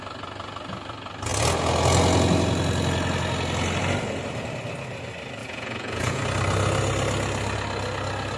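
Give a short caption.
Farm tractor's diesel engine running while it drags a rear land leveler through loose soil.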